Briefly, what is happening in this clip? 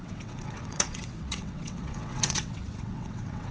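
Clockwork of a 1950s Japanese tin wind-up 'Fighting Chickens' toy running with a low steady whirr. About five sharp tinny clacks fall at irregular gaps as the two tin roosters peck at each other and the toy rolls along.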